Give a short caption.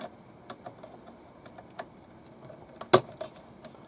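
Scattered light clicks and taps of small metal and plastic suspension parts being handled and fitted by hand on a scale RC truck chassis on a workbench.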